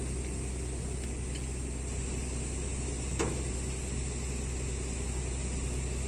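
Steady low engine drone running without change, with a single sharp click about three seconds in.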